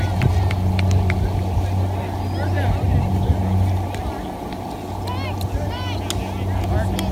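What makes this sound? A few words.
voices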